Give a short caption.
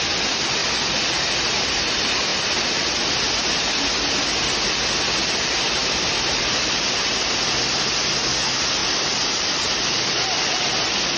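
Multnomah Falls' lower tier pouring into its pool: a steady, even rush of falling water.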